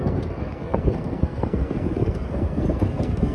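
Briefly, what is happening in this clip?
Wind buffeting the microphone of a phone carried in a moving golf cart, a ragged gusty rumble.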